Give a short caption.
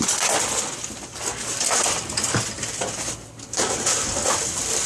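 Irregular swishing and rustling as a child twirls and dances, about six short bursts.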